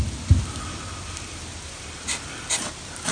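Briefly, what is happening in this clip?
Plastic spreader scraping and smoothing wet Sculptamold in short rasping strokes.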